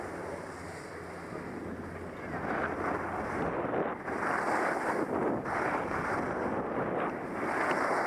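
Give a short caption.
Wind rushing over a skier's camera microphone, mixed with skis hissing and scraping over chopped-up packed snow.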